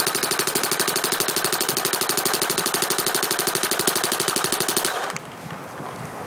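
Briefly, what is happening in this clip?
Dye NT paintball marker firing rapidly.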